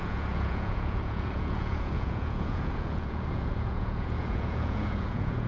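Suzuki Smash 110 underbone motorcycle's single-cylinder four-stroke engine running steadily on the move, heard from the rider's position with the rush of wind and road noise over it.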